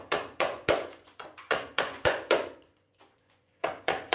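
A hammer knocking repeatedly at a plastic flush-mounted electrical box set in a masonry wall, rapid sharp blows about four a second, to break its grip and work it loose. The blows pause for about a second near the three-second mark and then resume.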